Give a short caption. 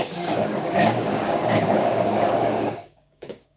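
Hand-held immersion blender running in a tall beaker, puréeing orange segments and zest.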